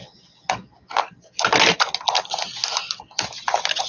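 Packaging being opened and handled by hand: a few short clicks and rustles, then from about a second and a half in a dense crinkling and crackling like wrapping being pulled apart.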